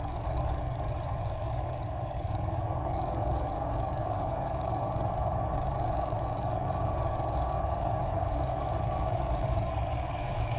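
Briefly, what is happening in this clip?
Viksund 340 St. Cruz motor cruiser under way, its engine running steadily under a constant rush of water along the hull.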